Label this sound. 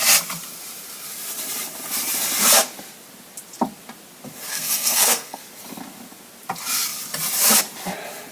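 drywall knife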